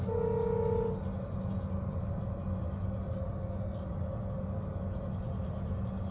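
Steady low rumble of a moving passenger train, heard inside its toilet compartment. A brief steady tone sounds for about a second near the start.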